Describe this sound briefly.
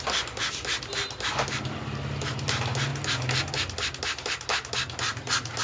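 Hands and a plastic oil bottle rubbing and scraping against the metal mechanism of an industrial buttonhole machine while it is oiled, with scattered small clicks.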